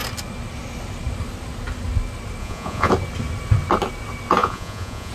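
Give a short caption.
Scattered sharp clicks and knocks of hand tools being handled.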